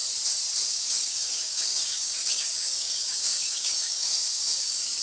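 Steady high-pitched hiss of an insect chorus with a faint pulsing; the elephant and the vehicles are not heard.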